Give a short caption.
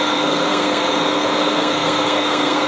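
Colchester CNC 2000L lathe running, a steady mechanical whine and hum from its spindle and drives while the tool feeds in across the work.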